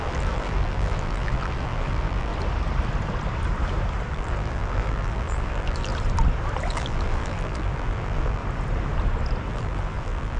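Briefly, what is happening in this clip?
Creek water running steadily, a continuous rushing with a low rumble underneath and a few faint clicks.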